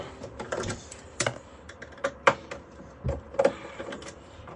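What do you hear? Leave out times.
Light, irregular clicks and taps of a screwdriver and the flue blanking plate being worked free from the flue opening of a Vaillant Ecotec Pure combi boiler.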